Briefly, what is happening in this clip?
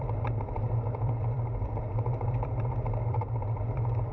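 Steady rumble and hiss of a bicycle rolling over wet pavement, with wind and road vibration, heard through a handlebar-mounted action camera.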